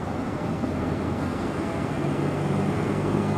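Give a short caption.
Truck engine running as heard inside the cab while driving.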